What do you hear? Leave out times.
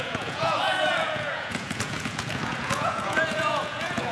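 Several basketballs being dribbled on a hardwood gym floor, a constant patter of overlapping bounces, with voices calling out over them.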